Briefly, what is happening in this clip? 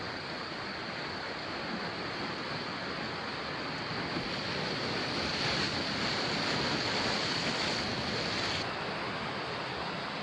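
Sea waves washing on a rocky shore, with wind.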